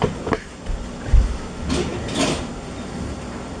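A few light clicks and knocks, then a short scrape about two seconds in: an oven rack and pie dish being handled through oven mitts at an open oven.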